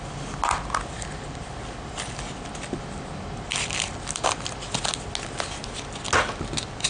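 Plastic gashapon capsule snapping open with a sharp click about a second in, then the crinkling of a thin plastic bag and a paper insert being handled, with a few more small clicks.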